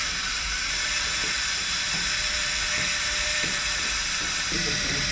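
Steady hiss of background recording noise (room tone), with a few faint small clicks.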